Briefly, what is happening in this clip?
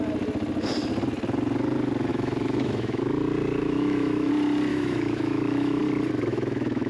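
Yamaha TW200's single-cylinder four-stroke engine running while ridden over rocks, its pitch rising and falling with the throttle.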